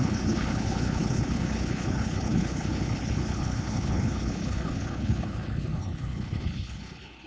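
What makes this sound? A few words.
power reaper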